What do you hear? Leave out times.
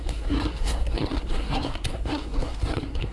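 Packed shaved ice being bitten and chewed: a dense, continuous run of crisp crunches and crackles.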